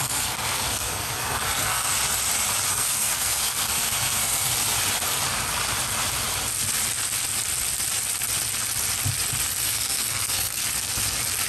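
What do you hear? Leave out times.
Beef slices, rice and corn sizzling in a hot iron skillet while a silicone spatula tosses and mixes them, with light scraping ticks from the strokes.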